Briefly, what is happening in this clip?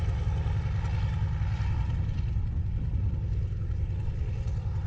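Antonov An-2's nine-cylinder radial engine running at taxi power as the big biplane rolls past, a loud, steady drone.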